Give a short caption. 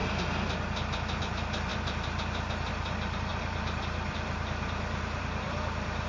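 Massey Ferguson 260 tractor's three-cylinder diesel engine running steadily with a fast diesel clatter.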